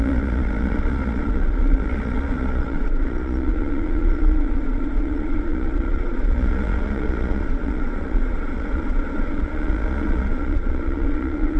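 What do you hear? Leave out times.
Jeep Wrangler's engine running at low, uneven revs while driving off-road, its pitch wavering up and down as the throttle is worked, with a steady low rumble underneath.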